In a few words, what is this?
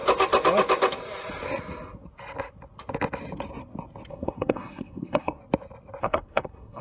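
car starter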